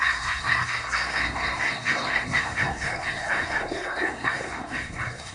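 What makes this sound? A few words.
hand milking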